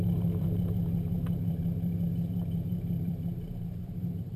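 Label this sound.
truck engine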